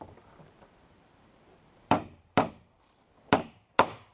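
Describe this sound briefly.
Claw hammer driving a 16-penny nail through a pre-drilled dry alder batten into wooden roof boards, setting the batten.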